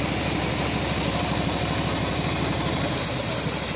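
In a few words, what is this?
bandsaw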